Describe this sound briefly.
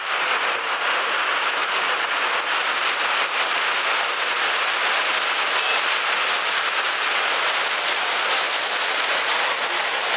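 Steady rush of the 9/11 Memorial's reflecting-pool waterfalls, water pouring down the pool walls in an even, unbroken hiss.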